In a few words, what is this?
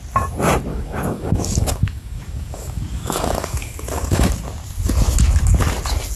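footsteps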